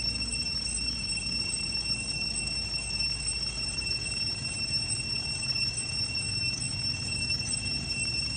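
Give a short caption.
Steady high-pitched whine of several even tones, unbroken throughout, over a low steady rumble.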